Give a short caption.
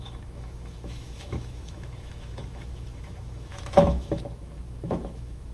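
Scattered clicks and knocks of a motorcycle fuel pump assembly being handled and fitted into its fuel tank opening.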